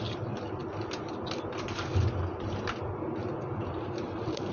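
Whole giant freshwater prawns being rubbed by hand with salt and turmeric on a stainless steel plate: irregular small clicks and scrapes of the hard shells against the metal, with a soft bump about two seconds in, over a steady background hiss.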